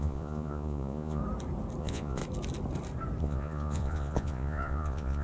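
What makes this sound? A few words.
bird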